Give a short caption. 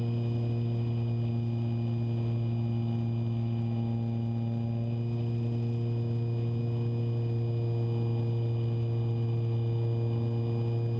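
Model plane's motor and propeller running steadily at climb power, heard close up from the nose, with a steady hum and a thin high whine.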